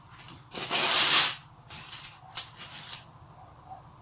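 Handling noise from a strand of plastic craft pearls being worked onto a pin cushion: one loud rustle about a second in, with a few light clicks and taps around it.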